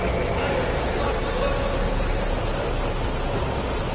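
Steady low background noise: the hiss and hum of an open microphone in a pause between the auctioneer's calls, with a faint high steady tone from about half a second in.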